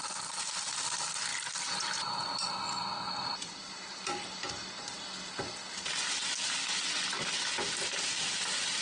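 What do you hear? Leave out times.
Toothfish steak and sliced onion sizzling in a frying pan, the soy sauce around them bubbling, with sharp clicks and scrapes of a metal spoon and spatula against the pan as the sauce is spooned over the fish. The sizzle jumps in loudness at several points.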